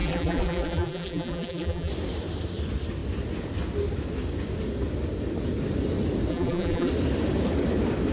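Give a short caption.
Freight cars of a mixed freight train (covered hoppers, tank cars, boxcars) rolling past, their wheels rumbling steadily on the rails.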